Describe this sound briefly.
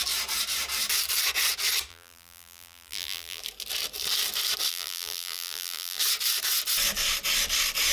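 Knife blade hand-sanded with P120 sandpaper while clamped in a vise: fast, steady back-and-forth strokes of the abrasive over the steel.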